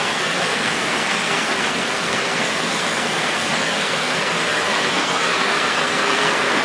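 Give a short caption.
HO-scale Märklin model trains running on the layout track.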